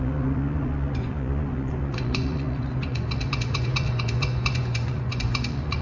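Quick run of small metallic clicks and snaps as a carburetor part is handled and its moving pieces worked, over a steady low hum.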